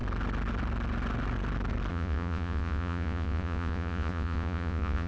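Small vehicle engine running steadily at speed, heard from on board, with constant hiss from air and road.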